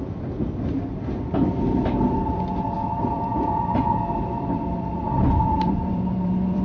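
A Fukuoka City Subway 2000 series electric train standing at a platform, its onboard equipment giving a steady hum with a higher whine. Several sharp clanks and clicks sound over it.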